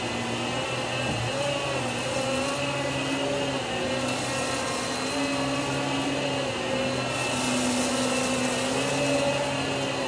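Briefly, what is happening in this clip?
Riccar Pizzazz canister vacuum running with its motorized brush nozzle on carpet, sucking up spilled rice. A steady motor hum.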